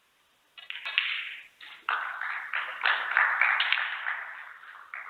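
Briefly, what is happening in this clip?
Snooker balls in play: sharp clicks of the cue and balls striking each other.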